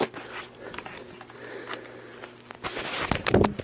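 Light handling rustles, then the phone that is filming is dropped, tumbling and knocking with a cluster of loud sharp knocks about three and a half seconds in.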